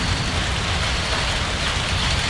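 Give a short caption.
Steady rain falling, an even patter, over a low rumble.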